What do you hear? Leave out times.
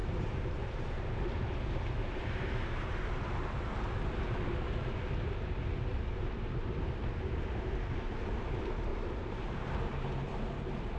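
Bicycle rolling steadily along an asphalt bike path: continuous tyre rumble and wind noise on the ride camera's microphone.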